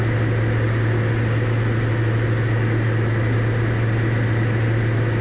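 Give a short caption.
Cabin drone of a Diamond DA40 in cruise.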